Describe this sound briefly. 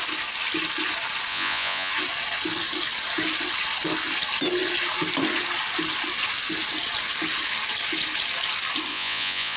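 Rice-flour batter strands deep-frying in hot oil in a kadhai: a steady sizzle, with a few light clinks of a steel slotted spoon against the pan.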